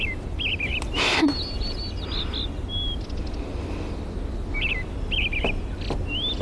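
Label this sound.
birds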